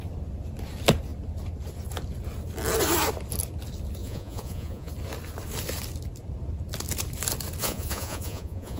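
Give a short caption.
Cloth pouches and a clear vinyl, mesh-sided bag organiser being handled and rustled.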